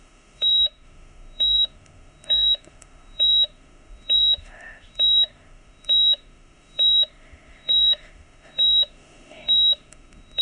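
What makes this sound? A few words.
heart monitor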